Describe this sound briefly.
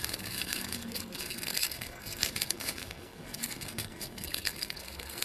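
Construction-paper strips rustling and crinkling as they are threaded and pushed down around a woven paper basket, with small scattered taps and scrapes of paper.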